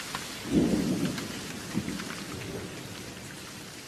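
A low rumble swells about a second in and dies away over the next two seconds, with a second short thump near the two-second mark, over a faint patter.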